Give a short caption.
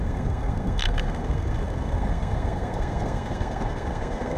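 Steady rumble of wind and tyre-on-pavement noise on a bicycle-mounted camera's microphone while riding along a city bike path.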